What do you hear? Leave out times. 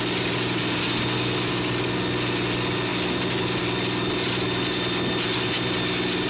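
Fishing boat's engine running steadily at a constant pitch, over a steady rush of water from the foaming wake.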